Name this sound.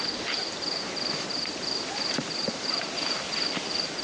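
cricket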